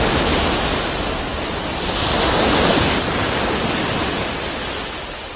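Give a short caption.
Ocean surf: waves breaking and washing in.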